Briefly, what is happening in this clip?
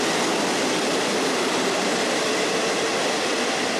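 Diesel-hauled passenger train rolling past along a station platform.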